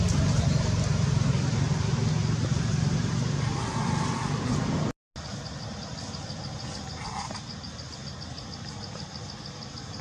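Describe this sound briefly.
A steady low rumble, broken by three brief silent gaps.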